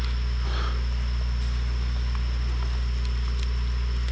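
A steady low mechanical hum, like an engine or machine running without change, with a few faint clicks near the end.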